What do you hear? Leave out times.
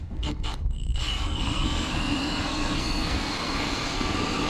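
Power ice auger drilling a hole through lake ice.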